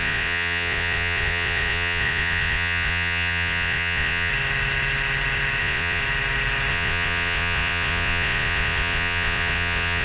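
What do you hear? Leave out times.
Paramotor engine and propeller running at a steady speed in flight.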